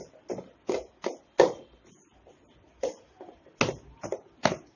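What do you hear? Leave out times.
Chapati dough being kneaded by hand in a metal bowl.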